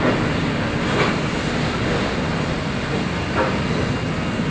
New Taipei City, Taiwan - Construction
9 November